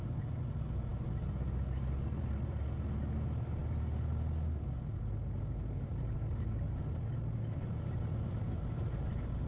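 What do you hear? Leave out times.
Steady engine drone and road noise heard inside a truck cab while driving.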